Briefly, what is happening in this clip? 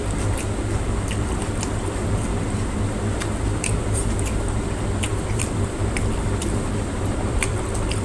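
Soft squishing of rice and fish curry being mixed by hand on a plate, with scattered small wet clicks of chewing and lip smacks, over a faint steady hum.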